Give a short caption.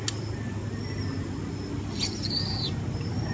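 Outdoor pond-side ambience: a steady low rumble like distant road traffic.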